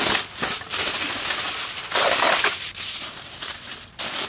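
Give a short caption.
Aluminium foil being pulled off its roll and spread out, crinkling loudly in irregular crackling stretches.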